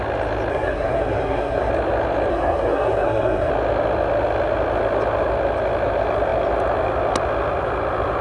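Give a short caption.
Airbus A319-100 airliner noise.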